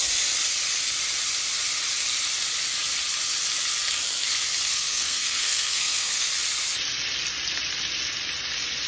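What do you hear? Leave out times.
Steak, sliced onions and mushrooms sizzling on a hot enamelled cast-iron grill pan.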